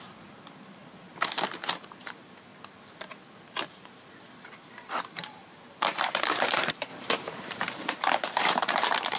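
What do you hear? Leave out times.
Crinkling and crackling of a thin foil-film card packet and the chip bag it is fixed to, as the packet is handled and torn open by hand.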